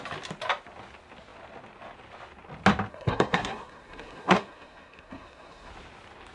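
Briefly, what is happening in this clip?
Metal cooking gear being handled.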